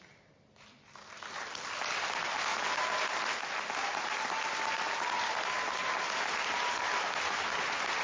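Audience applause that swells about a second in and then holds steady. A thin, whistle-like tone sounds over it through the middle.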